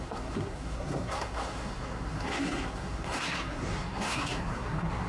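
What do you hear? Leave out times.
A palette knife scraping thick dark oil paint across a stretched canvas.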